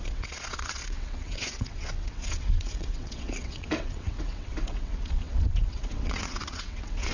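A cat chewing on a dried fish, with irregular crunches about one or two a second.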